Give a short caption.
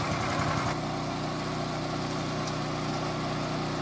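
Grillo G107D walk-behind tractor's Honda GX340 single-cylinder engine running steadily.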